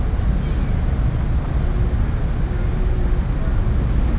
竹北童玩公園, Zhubei City - in the Park
in the Park, Traffic sound, sound of the birds